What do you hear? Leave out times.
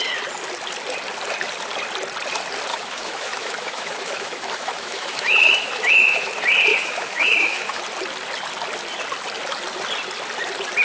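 A steady hiss like trickling water.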